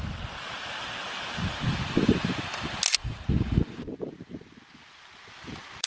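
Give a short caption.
Wind buffeting the camera microphone in uneven gusts, with a faint hiss behind.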